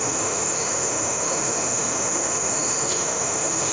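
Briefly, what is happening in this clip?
Steady, high-pitched chorus of tropical rainforest insects, a continuous shrill hiss.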